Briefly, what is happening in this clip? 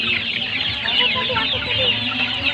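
A flock of chickens peeping and clucking all together, a dense mix of many short high peeps over lower clucks, as the birds crowd in to feed.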